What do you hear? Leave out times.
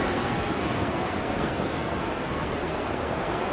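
Sea waves breaking and washing onto the shore.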